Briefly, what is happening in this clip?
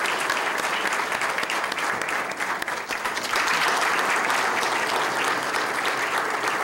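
Audience applauding steadily.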